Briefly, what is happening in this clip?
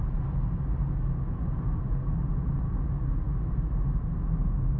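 Steady low rumble of a car on the move, heard from inside the cabin: engine and tyre noise on the road surface, with a few faint short knocks now and then.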